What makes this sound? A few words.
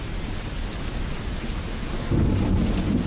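thunderstorm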